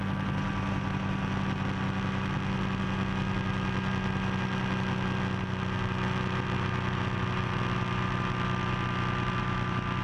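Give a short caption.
Ultralight floatplane's engine and propeller droning steadily in level cruise flight, with an even, unchanging pitch.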